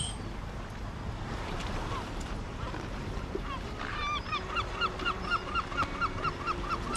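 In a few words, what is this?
bird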